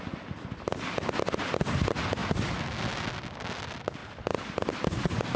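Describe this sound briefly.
Professional fireworks display: many shells bursting in quick succession, a dense, unbroken string of bangs.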